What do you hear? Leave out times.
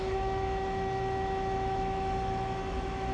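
Femco Durga 25E CNC turning center lathe running with a steady hum, broken by a few sharp clicks.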